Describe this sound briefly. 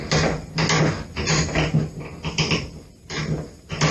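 Hand screwdriver driving a wood screw through a chrome lever handle's rose into the door: a faint, irregular run of small clicks and scrapes as the tip turns in the screw head, with short pauses between turns.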